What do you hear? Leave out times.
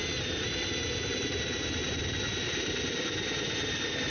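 DeWalt cordless drill boring pin holes into the bottom of a walnut shuttle body.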